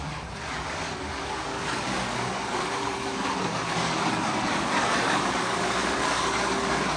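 A 15- to 16-year-old corded Simplicity vacuum cleaner running, its motor noise growing louder. It is the noise of a failing motor that smells like it is burning.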